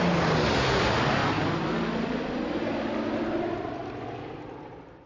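Propeller aircraft flying past, a rough engine drone whose low note drops slightly as the sound fades away over about five seconds.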